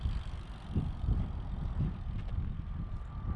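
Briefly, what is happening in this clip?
Wind rumbling and buffeting on the microphone.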